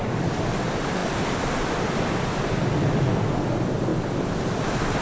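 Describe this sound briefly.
A steady, loud rushing noise with no pitch or tune to it, ending abruptly.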